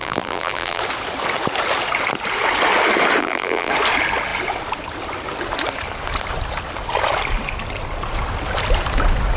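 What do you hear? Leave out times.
Gentle sea waves lapping and splashing among shoreline rocks, a steady wash that swells and ebbs irregularly.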